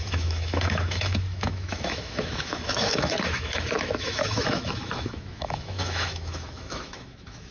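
A toy figure's packaging being opened by hand: scattered rustles and sharp clicks, thinning out near the end.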